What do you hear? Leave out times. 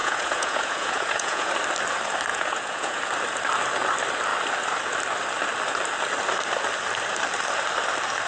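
Steady hiss of light rain, with many faint scattered drip ticks. No stag roars.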